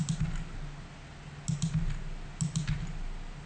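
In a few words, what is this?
keyboard and mouse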